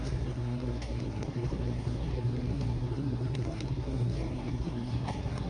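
Steady low rumble of store background noise, with a few light ticks and crinkles as plastic-wrapped meat packages are handled.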